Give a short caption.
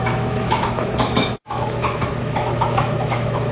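Countertop air fryer oven running with its rotisserie spit turning a whole chicken: a steady hum from the fan and motor, with scattered light clicks and clinks.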